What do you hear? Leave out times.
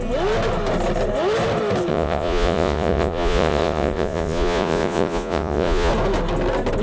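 McLaren's twin-turbo V8 through a straight-piped custom exhaust, revved over and over at a standstill, the revs rising and falling in quick succession.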